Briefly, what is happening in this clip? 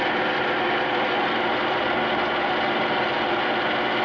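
Clausing Colchester 8031 engine lathe running under power: a steady mechanical hum with several steady whining tones, the sound of its gears turning.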